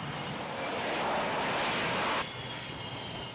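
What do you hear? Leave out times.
Jet engines running on an aircraft carrier flight deck.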